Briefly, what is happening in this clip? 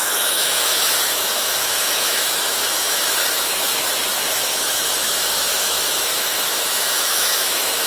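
Handheld hair dryer running steadily, its air rushing through long wet hair.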